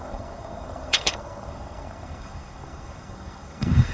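A putter striking a golf ball on a short putt: two sharp clicks in quick succession about a second in, against a faint steady background.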